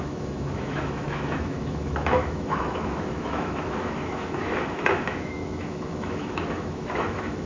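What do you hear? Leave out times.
Folded paper origami modules being handled and set down on a tabletop: several short crisp paper rustles and light taps, over a faint steady hum.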